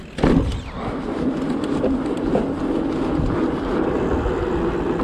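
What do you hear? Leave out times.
Mountain bike tyres rolling fast over a hard-packed dirt jump track, with wind rumbling on the camera microphone.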